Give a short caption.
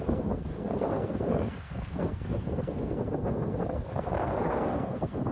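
Wind buffeting the microphone of a phone carried by a downhill skier, mixed with the scrape of skis on packed snow; a loud, steady rush that swells and dips.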